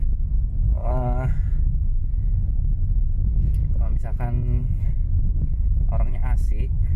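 Steady low rumble of a car heard from inside the cabin, with a man talking in short phrases over it.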